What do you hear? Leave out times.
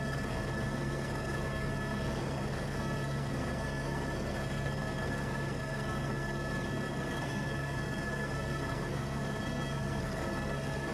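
Helicopter in flight, heard from inside the cabin: a loud, steady drone of rotor and engine, with several constant high tones over a low rumble.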